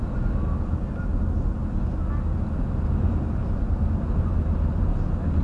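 Steady low road and engine rumble heard from inside a vehicle's cab while cruising at motorway speed.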